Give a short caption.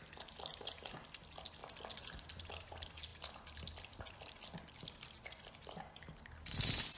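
Cat lapping water from a bowl with its tongue: a long run of quick, fine wet clicks and drips.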